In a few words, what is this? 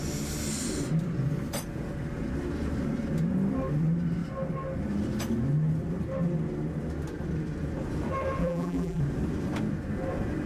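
metro train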